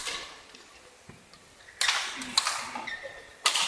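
A few sharp clicks, each with a short echo in a large hall, irregularly spaced about half a second to two seconds apart.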